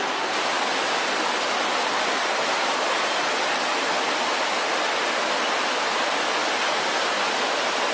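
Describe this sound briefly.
Small waterfall cascading over rocks into a stream: a loud, steady rush of falling water.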